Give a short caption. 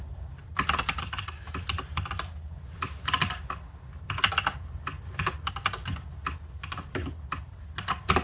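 Typing on a computer keyboard: quick runs of keystroke clicks in short bursts, with brief pauses between them.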